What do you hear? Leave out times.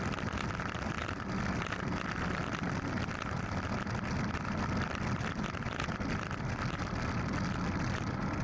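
Wind buffeting an action camera's microphone and mountain-bike tyres rumbling over a dirt road on a fast downhill ride: a loud, steady rushing noise.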